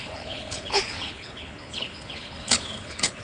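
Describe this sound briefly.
Fish being cut on a boti, a blade fixed upright on a wooden base: a few sharp knocks and clicks.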